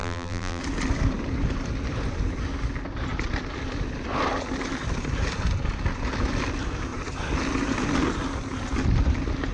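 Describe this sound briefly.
Norco Range enduro mountain bike ridden fast down a dirt trail: tyres rolling over dirt and rocks with wind rushing over the microphone, broken by several hard thumps from bumps.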